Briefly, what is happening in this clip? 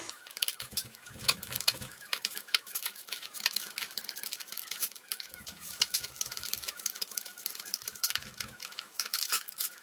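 Hard plastic egg-mould halves clicking and knocking as they are handled, and cling film rustling and crinkling as it is pulled off the roll and wrapped over a mould half.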